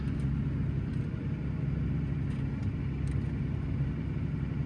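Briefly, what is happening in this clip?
New Holland tractor engine running under load while pulling a reversible plough through the ground, heard from inside the cab.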